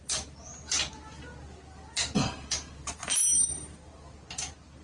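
Scattered metallic clicks and clinks of a spanner working the rear axle and drum-brake fittings of a motorcycle wheel, with one louder ringing metal clank a little over three seconds in.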